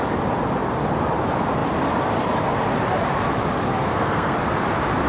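Steady hum of city road traffic.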